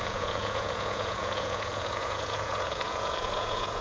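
Steady hiss of a water jet spraying straight up from a hose-fed water rocket launcher, with a low steady hum underneath.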